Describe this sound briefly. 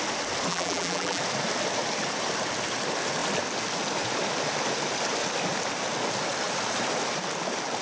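Fast water of a small rocky mountain stream rushing and splashing over stones close to the microphone, a loud, steady rush.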